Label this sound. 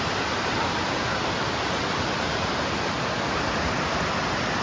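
water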